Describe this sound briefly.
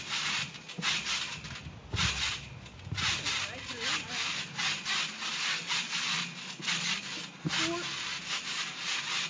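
Backyard trampoline's springs and mat rasping and creaking under repeated bouncing and flipping, the noise rising and falling over and over.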